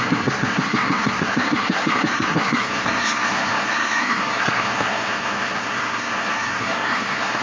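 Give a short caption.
Heavy rain falling steadily.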